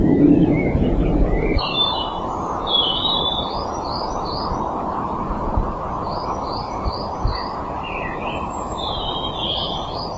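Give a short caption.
Woodland songbirds chirping in runs of short repeated notes over a steady low background hum.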